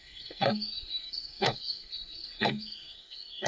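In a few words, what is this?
clock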